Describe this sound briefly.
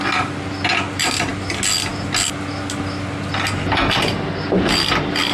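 Ratchet wrench clicking in short irregular bursts as it turns the 7/8-inch nuts that hold the hydraulic fittings to the rear-remote bracket, with a few metallic tool clinks.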